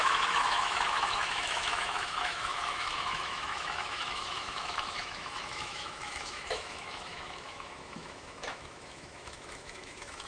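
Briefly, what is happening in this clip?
Plant dye liquid pouring from a stainless steel pan through a metal sieve into a plastic bowl.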